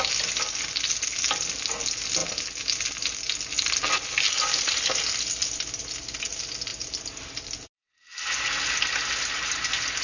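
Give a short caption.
Ground-beef seekh kebabs sizzling in a frying pan, nearly cooked through, with scattered sharp clicks over the steady sizzle.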